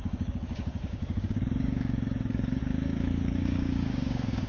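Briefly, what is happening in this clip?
Royal Enfield Himalayan motorcycle's single-cylinder engine revving as the bike pulls away.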